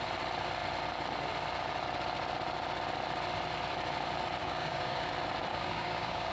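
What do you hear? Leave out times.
Sewing machine running steadily, its needle stitching continuously without stopping during free-motion machine embroidery (satin-stitch fill in a hoop).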